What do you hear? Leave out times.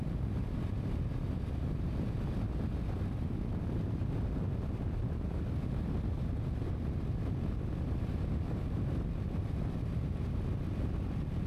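Motorcycle under way at a steady speed: a loud, even rumble of engine and wind on the camera microphone, with no change in level.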